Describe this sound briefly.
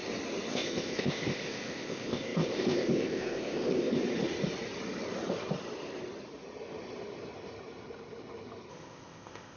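ICF-built three-phase MEDHA electric multiple unit passing close by, its wheels clicking rapidly over the rail joints.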